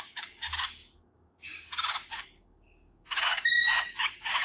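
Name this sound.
cockatiel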